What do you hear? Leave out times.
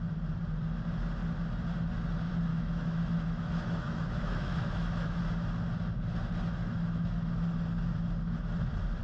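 A car driving at a steady pace, heard from inside the cabin: a continuous low rumble of engine and tyre noise.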